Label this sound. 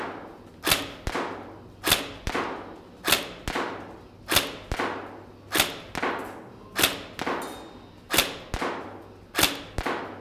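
airsoft rifle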